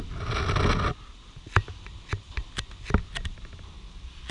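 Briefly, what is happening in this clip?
Waddon horizontal steam engine under steam with its valve gear being worked.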